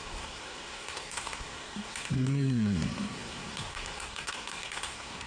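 Typing on a computer keyboard: irregular key clicks in short runs.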